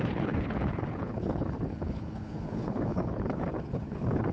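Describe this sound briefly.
Caterpillar D5M XL crawler dozer working a dirt pile: its diesel engine running under load while the steel tracks clatter and soil and rocks grind under the blade and tracks.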